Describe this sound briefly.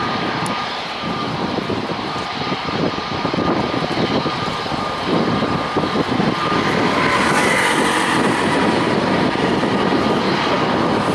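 The CFM LEAP-1A turbofan engines of an Airbus A320neo running.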